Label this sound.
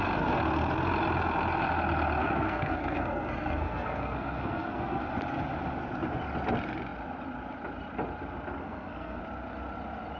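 tractor engine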